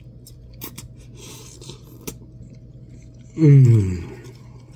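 A person chewing a mouthful of fries, with small wet clicks and crunches. About three and a half seconds in comes one loud closed-mouth "mmm" of enjoyment that falls in pitch.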